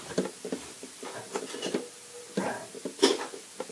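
Small, quiet clicks and scrapes of a plastic LED bulb housing being handled and shifted on a desk, with one sharper knock about three seconds in.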